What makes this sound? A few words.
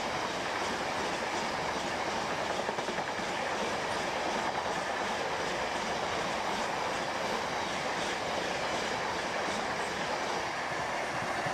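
freight train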